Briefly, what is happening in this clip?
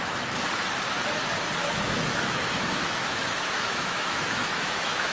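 Steady rain falling on mango leaves and the ground, with low rumbles now and then through the first part.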